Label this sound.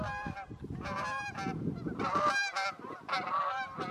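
goose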